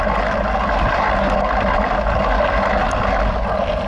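Mountain bike riding over packed dirt: a steady rush of wind on the microphone mixed with the knobby front tyre rolling, and scattered small rattling clicks from the bike.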